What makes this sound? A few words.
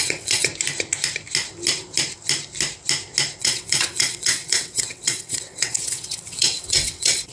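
side cutter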